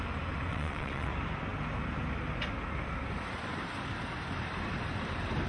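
Semi truck diesel engines rumbling steadily as the big rigs roll slowly past at low speed.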